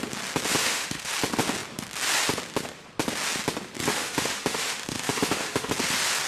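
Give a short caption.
Fireworks barrage: aerial shells bursting overhead into glittering crackle stars, a dense, unbroken rattle of pops and bangs.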